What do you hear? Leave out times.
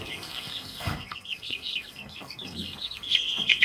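A brooder of young chicks peeping.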